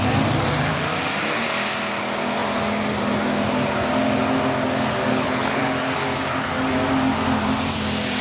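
Multi-engine modified pulling tractor's engines at full throttle as it pulls the sled down the dirt track. The engines climb in pitch about half a second in, then hold a steady, loud, dense run.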